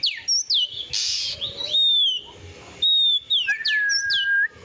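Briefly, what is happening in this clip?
Oriental magpie-robin (kacer) singing loudly.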